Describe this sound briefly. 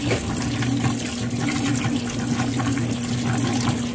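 Top-load washing machine loaded with towels: a steady motor and pump hum while water streams into the drum and splashes on the load.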